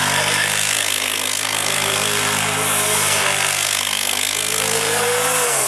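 Quad bike (ATV) engine held at steady high revs while the quad spins circles in snow. The revs climb a little near the end, then fall away just before the end.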